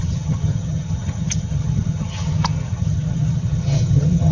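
Insects droning steadily at a high pitch, with a short wavering call near the end.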